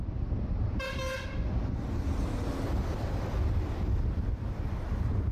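Steady wind rumble on the microphone and road noise from a moving car, with a single short vehicle horn toot lasting about half a second, about half a second in.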